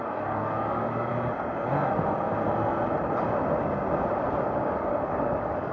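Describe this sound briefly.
Triumph Trident 660's three-cylinder engine revving up as the bike accelerates away.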